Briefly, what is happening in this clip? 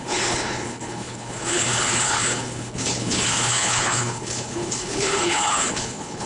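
Corded electric hair clippers humming steadily as they shave long hair off a head.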